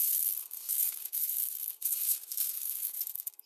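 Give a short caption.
A hand stirring a pile of tumbled rocks in a wire-mesh strainer, the stones clattering and grinding against each other and the metal mesh.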